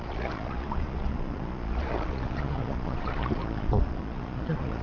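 Water splashing and sloshing in a shallow river, with scattered small knocks and one sharper knock about four seconds in.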